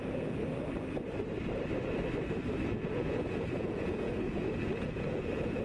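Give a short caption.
Yamaha RD400's air-cooled two-stroke parallel twin running steadily on the move, heard from the rider's helmet with wind rush over the microphone. The engine note drifts up and down a little with the throttle.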